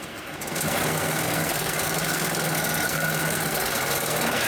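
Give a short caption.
Hightex MLK300-6040 automatic programmable pattern sewing machine stitching a shoe upper clamped in its template. A few clicks and knocks come first as the template is loaded.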